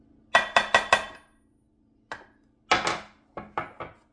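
Sharp metallic taps and clinks with a brief ring, on a Honda TRX250R aluminium crankcase half as its bearings are fitted: a quick run of four taps, a single tick, then four more taps.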